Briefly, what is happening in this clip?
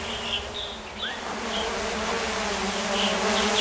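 FPV quadcopter drone's propellers buzzing in a steady multi-tone hum, the pitch shifting slightly as the motors change speed. Short high chirps are scattered over it.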